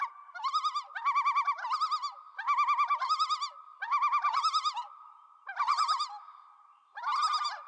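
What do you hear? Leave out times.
Common loon calling.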